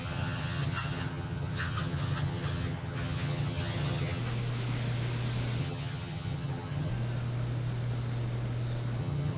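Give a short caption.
Dental suction hissing steadily at the surgical site over a constant low equipment hum.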